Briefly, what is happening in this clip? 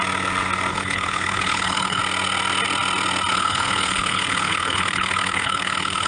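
Helicopter engine and rotor running steadily overhead, heard from a camera riding on its slung load.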